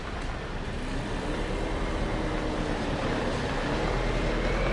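A vehicle running with a steady low rumble that slowly grows louder, with a faint whine rising gently in pitch.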